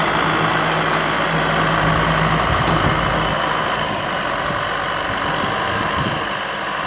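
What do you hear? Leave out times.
Kubota M6040SU tractor's diesel engine running under load while it pulls a disc plough through dry soil, with scattered clatter from the discs and clods. The engine note shifts abruptly a few times.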